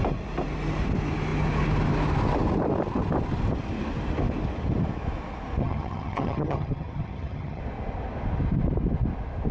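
JR Kyushu KiHa 40-series diesel railcar moving slowly through the station, its diesel engine giving a steady low hum for a couple of seconds near the start. Irregular clicks and knocks and some wind noise on the microphone run through it.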